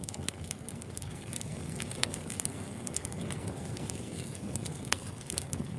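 Plastic packaging and bubble wrap crinkling and crackling as a parcel is opened and plastic hair claw clips are unwrapped and handled, with scattered sharp clicks throughout.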